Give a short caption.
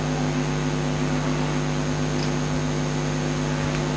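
Steady electrical mains hum, a buzz with evenly spaced overtones, over faint ticks of a seam ripper picking the stitches of a sleeve seam on a kurta.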